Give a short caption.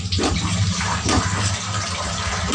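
A knife cutting soft roasted pumpkin on a steel plate, with a few sharp taps of the blade against the metal over a steady hiss.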